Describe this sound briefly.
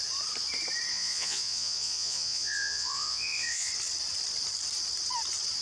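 Steady high-pitched drone of forest insects.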